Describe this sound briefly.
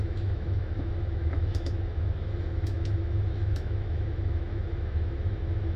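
Small buttons on a USB power meter clicking about a dozen times at irregular intervals while its readings are reset, over a steady low hum.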